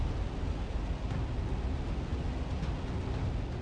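Ballistic missile's rocket engine at liftoff: a steady, dense rushing noise, heaviest in the lows.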